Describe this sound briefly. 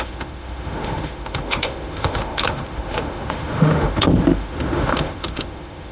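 Screws being started by hand and driven with a hand screwdriver to fix a steering wheel to its quick-release hub: scattered small metallic clicks and taps.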